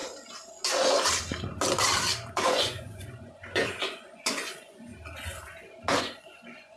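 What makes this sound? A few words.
spatula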